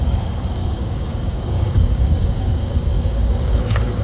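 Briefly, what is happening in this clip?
Crickets and other night insects chirring steadily as several even, high tones over a low background rumble.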